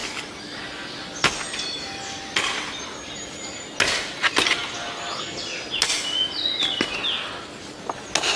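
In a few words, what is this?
digging tool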